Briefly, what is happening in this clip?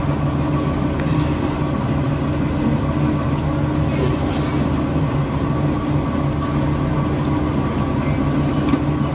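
Steady low mechanical hum holding a few constant tones, with a few faint light clicks scattered through it.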